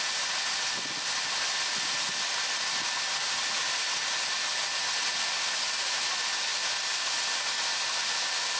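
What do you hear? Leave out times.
Grain cart's unloading auger running, pouring soybeans into a semi's grain trailer: a loud, steady hiss of flowing beans with faint steady whining tones from the machinery.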